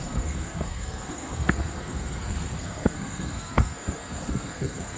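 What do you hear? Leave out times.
Insects chirring steadily in a high, even drone, with scattered light clicks and taps.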